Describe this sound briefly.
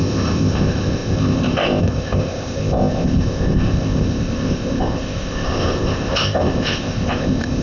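Pen writing numbers on graph paper: faint, irregular scratches and light taps over a steady low hum.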